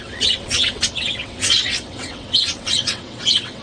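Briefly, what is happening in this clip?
Budgerigar chirping: short, sharp calls repeated in quick clusters, with brief pauses between them, over a faint steady hum.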